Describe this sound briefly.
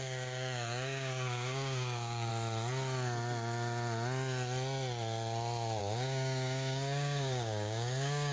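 Two-stroke chainsaw running at high revs while cutting through a tree trunk. Its steady pitch dips briefly and recovers several times as the chain bites into the wood.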